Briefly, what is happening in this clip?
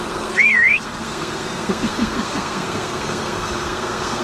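Crane truck's engine running steadily, holding the boom and basket up at the pole.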